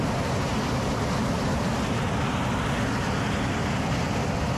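Steam venting forcefully from a geothermal fumarole (ausol): a steady, loud rushing hiss.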